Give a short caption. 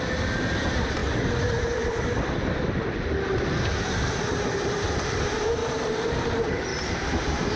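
Onboard sound of a go-kart lapping a track: a steady motor whine that drifts up and down in pitch with speed, over a heavy rumble of chassis, tyres and wind.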